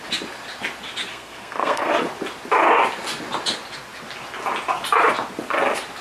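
Tiny 10-week-old Mi-Ki puppies play-fighting, giving several short growls and yaps in bursts about a second apart.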